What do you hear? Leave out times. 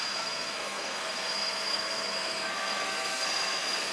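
Jet airliners running: a steady jet whine with a constant high tone over a wide hiss.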